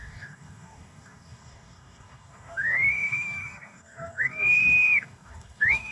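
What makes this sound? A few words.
whistle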